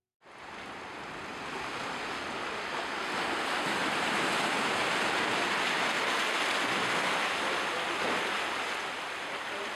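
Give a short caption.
Sea surf: waves washing in and breaking.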